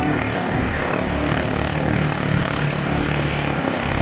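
Racing bangka's engine running at a steady pitch as the boat speeds offshore, with surf washing at the shore.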